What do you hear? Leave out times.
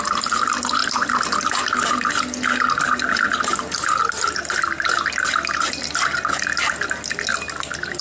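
Blended cucumber, celery and lemon juice running through a mesh strainer into a tall glass in a steady trickle.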